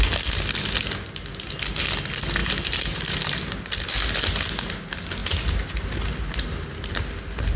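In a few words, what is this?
plastic bag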